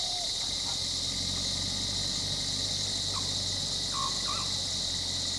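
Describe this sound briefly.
Steady high-pitched drone of an insect chorus, with a bird giving two short runs of four chirps.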